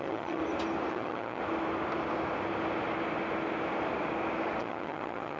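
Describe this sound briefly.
Boeing 787-8 airliner's jet engines running steadily at low power, an even roar with a steady low hum.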